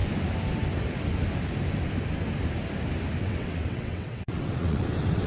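Steady rush of a small waterfall and stream, an even hiss with no pauses. It cuts out for an instant about four seconds in.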